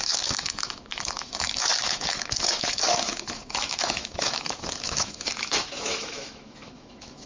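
Foil wrapper of a Panini Select football card pack being torn open and crinkled by hand: irregular crackling rustle that stops about six seconds in.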